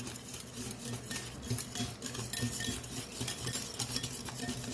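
Metal wire whisk beating egg and brown sugar in a ceramic bowl, its wires clicking and scraping against the bowl with each stroke, with a sharper knock right at the start.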